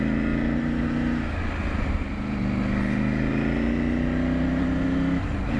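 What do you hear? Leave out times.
Triumph Tiger 900's three-cylinder engine through a Scorpion aftermarket exhaust while riding: the engine note rises under throttle.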